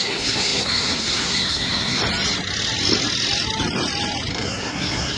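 Tractor engine running, under a steady rush of noise.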